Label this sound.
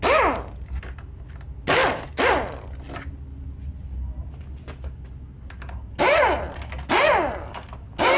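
power driver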